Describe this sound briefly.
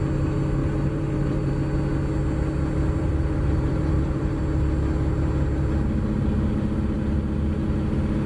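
Mack MP7 diesel engine idling steadily in a side-loader garbage truck, heard from inside the cab.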